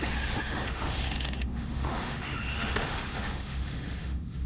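Baitcasting reel being cranked as a hooked bass is reeled in, over a steady low rumble of wind on the microphone.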